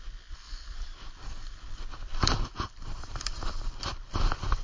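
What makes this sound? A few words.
skis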